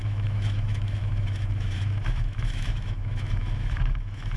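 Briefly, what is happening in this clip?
Motorcycle engine running steadily under way, a loud low drone with slight rises and falls in pitch.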